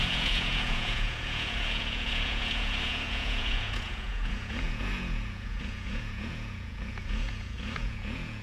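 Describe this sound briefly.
Motorcycle at highway speed: steady wind rush over the microphone with the engine running underneath.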